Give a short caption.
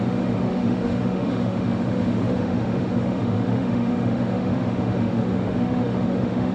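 A steady mechanical hum, like a kitchen fan, runs throughout. Over it, wooden spatulas stirring tuna in a nonstick frying pan give a few sharp taps against the pan.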